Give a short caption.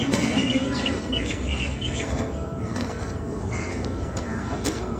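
Birds calling: a scatter of short chirps and calls.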